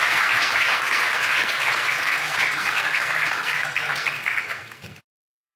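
Audience applauding in a lecture theatre, a dense steady clapping that tails off and then cuts off abruptly about four and a half seconds in.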